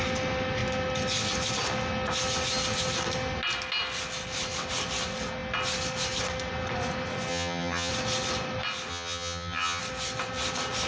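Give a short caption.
Wire brush scrubbing a fresh weld on a steel post, irregular scratchy strokes with a few sharp clicks, over a steady hum.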